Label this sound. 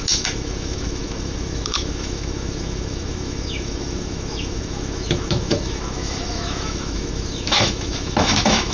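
handling noise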